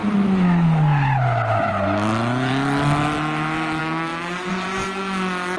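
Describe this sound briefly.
Rally car engines being driven hard in three quick cuts, each note rising and falling with the throttle, over the sound of tyres sliding on the tarmac. The first cut has a rising engine note.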